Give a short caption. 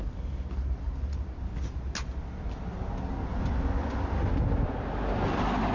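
A car passing on the road.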